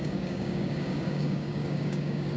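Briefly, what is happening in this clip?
Steady cabin noise of an Airbus A321-200 taxiing: a constant low hum from the engines at taxi idle over the hiss of the cabin air, heard from inside the cabin.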